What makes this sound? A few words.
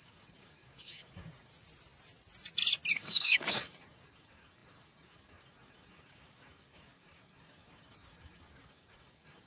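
nestling birds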